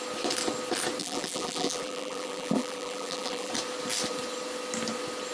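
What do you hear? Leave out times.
Small metal hardware and a cable being handled on a super capacitor module: scattered light clicks and taps.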